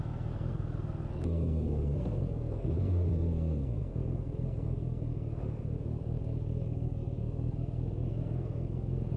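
Suzuki Bandit motorcycle's inline-four running through an Ixil aftermarket exhaust, heard from the rider's seat. It holds a steady low note, picks up about a second in, and revs up briefly as it accelerates before settling back to a steady cruise.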